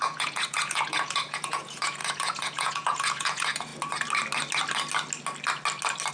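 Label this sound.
whisk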